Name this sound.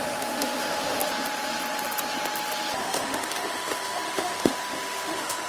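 glass scraping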